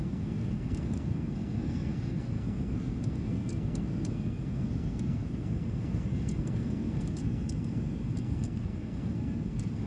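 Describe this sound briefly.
Steady cabin noise of a Boeing 737 Next Generation on final approach with flaps extended, heard from a seat over the wing: a deep, even rush of airflow and CFM56 engine noise. Faint light clicks come and go on top.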